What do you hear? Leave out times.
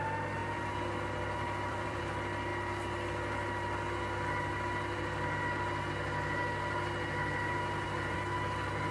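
Stand mixer with a wire whisk running at low speed through cake batter, with a few light clicks.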